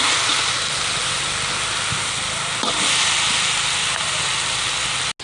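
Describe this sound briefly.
Pumpkin leaves, shoots and flowers sizzling as they are stir-fried in a wok, with a metal spoon scraping and clinking against the pan now and then.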